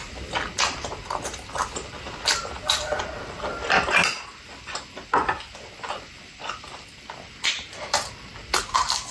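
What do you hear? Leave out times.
Close-miked eating sounds: a person chewing with wet smacking and many sharp, irregular clicks as she eats noodles, sausages and meatballs.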